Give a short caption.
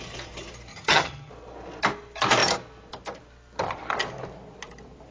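Electromechanical pinball machine in play: a clatter of sharp clicks and knocks from flippers, bumpers and the rolling ball, starting after a short pause.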